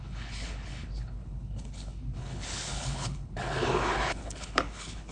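A rigid cardboard perfume gift box being opened by hand: the lid slides off with a dry rubbing scrape, and the loudest scraping comes about three and a half seconds in. A single sharp click follows about a second later.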